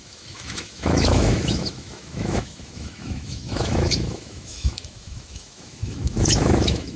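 Sparrows giving a few short, scattered chirps, with wind rumbling on the microphone in two gusts, about a second in and again near the end.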